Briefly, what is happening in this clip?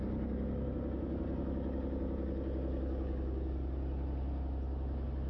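A riverboat's engine running loud and low while the boat pulls away from the pier, with a wavering, droning pitch.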